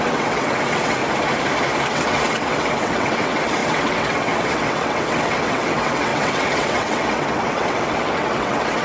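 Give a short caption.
Diesel locomotive running steadily at a standstill or crawl: an even engine and machinery noise with a steady high whine over it, no change in pace.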